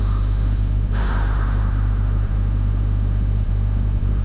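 A steady low hum, with a soft breath about a second in.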